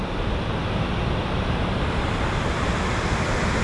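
Steady rushing roar of a large waterfall in full flow, an even noise with no breaks.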